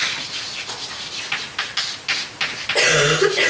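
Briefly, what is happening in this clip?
Chalk writing on a blackboard: a string of sharp taps and short scratches as letters are written.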